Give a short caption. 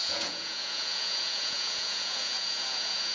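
Steam hissing steadily from NZR steam tank locomotive Ww 644 standing still, a loud even hiss with a thin high whine running through it.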